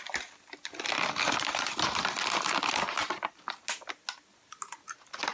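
Plastic candy bag of Caramel M&M's crinkling as it is handled and opened: a few seconds of dense crackling, then scattered single crackles.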